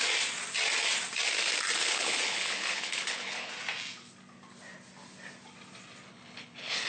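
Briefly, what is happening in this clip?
Marbles rolling and clattering inside a small plastic cup swirled on a tile floor, in two spells.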